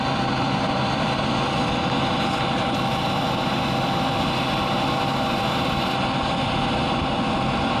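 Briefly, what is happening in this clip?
Two tractors running steadily under load while a tractor-mounted Koro Field Topmaker with a Universe rotor fraze mows the turf surface, its conveyor throwing the stripped material into a trailer; a dense, even machine drone with a couple of steady held tones.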